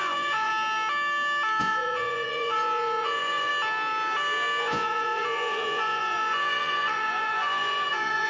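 Loud French two-tone emergency siren ('pin-pon'), switching steadily between a high and a low note a little more than every half second.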